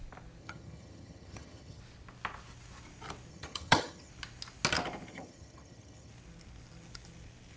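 Scattered sharp clicks and knocks over a faint steady hum, the loudest about three and a half and four and a half seconds in: handling noise as the camera is moved around.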